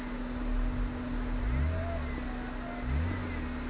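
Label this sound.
vehicle engine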